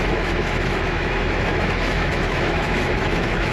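Toyota LandCruiser 80 Series heard from inside the cabin while driving on soft sand: a steady mix of engine, drivetrain and tyre rumble.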